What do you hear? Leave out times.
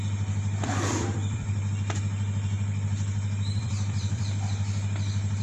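A loud, steady low hum runs throughout, under the faint taps and scratches of chalk writing on a blackboard.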